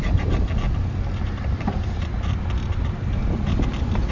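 Bicycle rolling along a paved path, heard through a handlebar-mounted camera: a steady low rumble of wind on the microphone and tyres on the pavement, with frequent small clicks and rattles from the bike.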